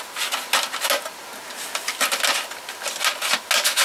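Plastic clicking and rattling as a portable air conditioner's rear clip is twisted onto the end of its ribbed plastic exhaust hose, with a few sharper clicks, the loudest near the end.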